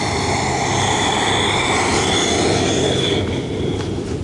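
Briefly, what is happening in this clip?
A woman's slow, deep breathing.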